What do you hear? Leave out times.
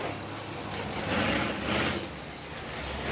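Several school bus engines revving and running hard as the buses push and ram each other, the engine pitch rising and falling again and again. Sharp bangs of metal impacts come now and then.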